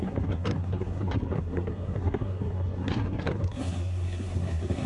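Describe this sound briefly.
Wind buffeting the microphone of a bike-mounted Garmin VIRB action camera, over a steady low rumble of road bike tyres and frame vibration on asphalt.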